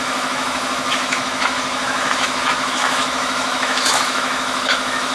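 Steady low machine hum with about eight light clicks and knocks scattered through it.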